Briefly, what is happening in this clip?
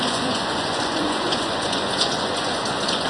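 Heavy rain falling steadily, with many close drops ticking on a nearby surface over a dense, even hiss.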